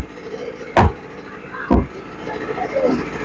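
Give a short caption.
Machete chopping into tuna on a wooden chopping block.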